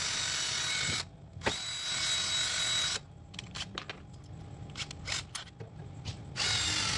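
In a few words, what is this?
cordless drill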